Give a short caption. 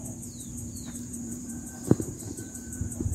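Crickets chirping in a steady, fast-pulsing high-pitched trill, with a few soft knocks.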